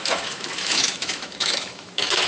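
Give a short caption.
Clear plastic bag crinkling and rustling in the hands as a plastic model-kit sprue is taken out of it, an irregular crackle of small clicks.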